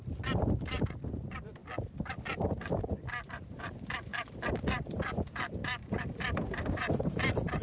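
Northern gannet giving harsh, honking calls over and over in quick succession, over a steady low rumble.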